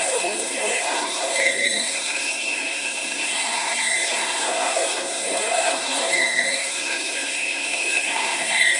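Monoprice Maker Select Mini 3D printer's stepper motors whining in repeated smooth glides up and down in pitch as the print head traces the coaster's circular rim. The level dips briefly near the end.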